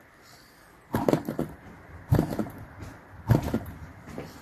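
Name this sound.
engine valve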